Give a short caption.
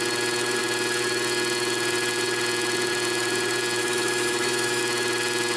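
Salvaged GE 5KCP160FFA001S two-speed single-phase AC washing machine motor running on mains power: a steady hum that does not change in pitch or level.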